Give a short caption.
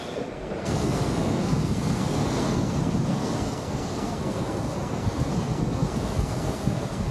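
Ocean surf washing against a rock shelf, with wind buffeting the microphone.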